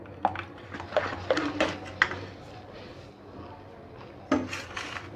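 Steel ladle stirring thick gram-flour batter in a stainless steel bowl, clinking lightly against the bowl several times, with a louder knock about four and a half seconds in.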